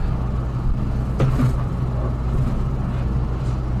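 A steady low rumble with a brief, faint sound about one and a half seconds in.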